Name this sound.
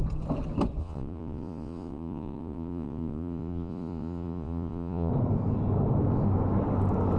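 cooler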